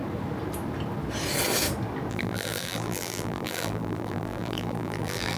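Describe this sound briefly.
A person's breath, sharp and close to the microphone: about six short rushes of air through the nose.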